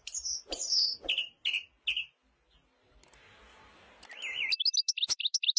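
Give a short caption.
A songbird singing.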